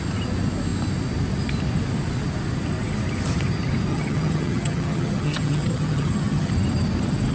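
Outdoor ambience: a steady high-pitched insect drone over a low wind rumble, with a few brief high chirps in the middle.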